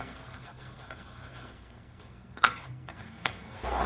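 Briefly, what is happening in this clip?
Handling noises in a small room.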